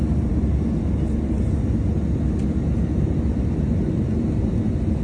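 Steady low rumble of an airliner in flight, its engine and airflow noise heard inside the passenger cabin.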